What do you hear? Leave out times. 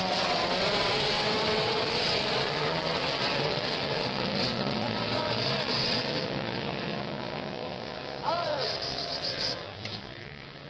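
A pack of autocross cars racing past together on a dirt track, many engines running hard at once.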